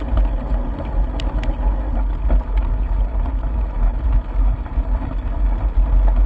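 Low, gusting wind rumble on a bike-mounted action camera's microphone as the bike rolls over a grassy trail, with a few faint clicks and rattles from the bike about one and a half to two and a half seconds in.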